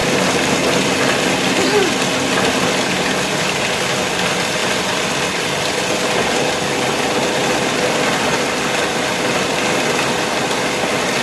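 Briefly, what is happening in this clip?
Magimix food processor running steadily at full speed, its blade chopping peanuts and dates together into a still-dry, crumbly dough.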